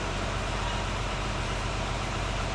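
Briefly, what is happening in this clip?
Wheel loader's diesel engine idling.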